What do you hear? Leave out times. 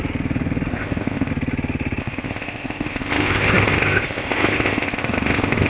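Yamaha dirt bike engine running under way.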